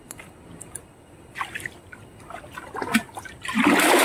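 Scattered small drips and trickles of pond water, then near the end a sudden loud sloshing splash of water.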